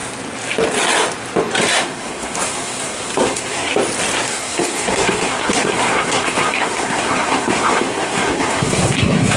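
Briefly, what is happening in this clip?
Irregular clatter of food-preparation work: scattered taps, knocks and clinks of utensils and trays at uneven intervals.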